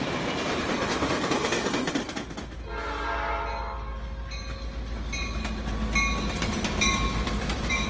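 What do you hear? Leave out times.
A steam locomotive's whistle blows long blasts as it approaches.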